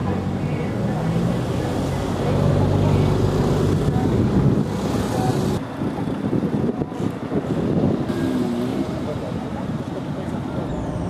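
Road traffic on a city street: car and truck engines running and tyre noise, with a steady engine hum strongest in the first half, and people's voices mixed in.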